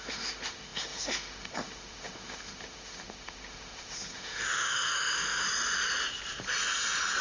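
Pug puppy yawning: a loud, breathy wheeze about halfway through that lasts about two seconds, then a second one after a brief break. Before it there are only faint rustles and small clicks.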